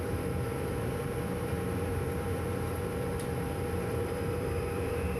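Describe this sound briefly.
Drilling-rig floor machinery running steadily while 5 1/2-inch casing is run with a top-drive casing running tool.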